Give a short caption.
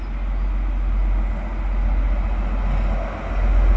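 Diesel locomotive hauling car-carrier wagons passing close by, its low engine rumble growing louder as it nears.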